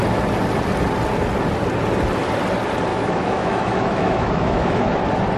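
Steady rumbling of a boat under way beneath a bridge, mixed with wind noise.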